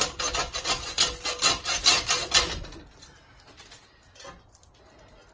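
Quick, rasping rub strokes as a pheasant carcass is worked against the Bird Hitch's metal plate, feathers and skin scraping; the rubbing stops about two and a half seconds in and it goes quiet.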